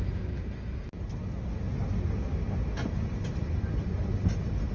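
Steady low rumble of an Airbus A380 passenger cabin on the ground before takeoff, with a few faint clicks and a momentary dropout about a second in.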